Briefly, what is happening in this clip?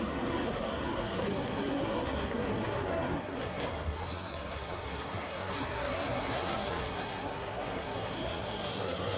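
Berlin BVG articulated trams passing close: a steady rumble of wheels on rail.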